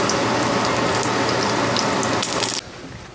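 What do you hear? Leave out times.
Fish balls frying in hot oil in a stainless steel pan: a steady sizzle full of crackling pops, with a low hum underneath.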